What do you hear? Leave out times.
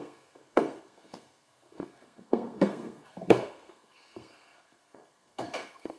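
A clear plastic food container and its lid being handled.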